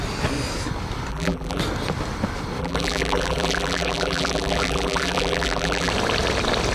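A knife slicing a bell pepper on a plastic cutting board, with a few sharp taps of the blade on the board. About three seconds in, a steady crackling sizzle starts suddenly: meat cooking in a cast-iron kazan.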